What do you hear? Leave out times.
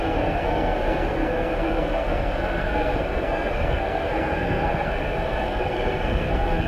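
Intermodal container freight train passing at steady speed: a continuous rumble of wagon wheels on the rails, with a few faint high wheel squeals.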